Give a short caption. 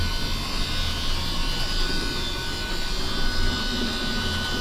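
Electric drive gear motor of a homemade bandsaw mill running with a steady buzz, driving the saw carriage along its rails by chain and sprocket.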